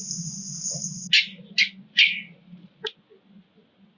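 An infant long-tailed macaque gives three short, shrill squeals that fall in pitch, about half a second apart, followed by a sharp click. Before them a steady high insect drone runs and cuts off suddenly about a second in.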